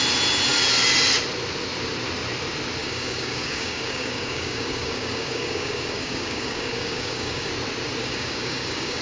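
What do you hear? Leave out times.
Handheld gas soldering torch burning against a copper fitting with a steady hiss and a thin whistle, heating it for soldering.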